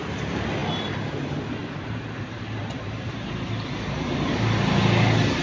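A motor vehicle's engine running close by amid road traffic noise, a steady low hum that grows louder toward the end.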